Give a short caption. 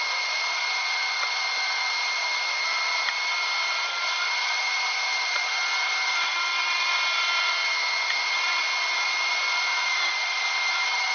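Small CNC milling machine with a quarter-inch end mill, its spindle belted for higher speed, making a roughing pass in metal. After a brief burst of cutting.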